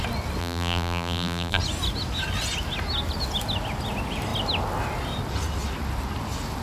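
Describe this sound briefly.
Wooden practice swords knocking together now and then.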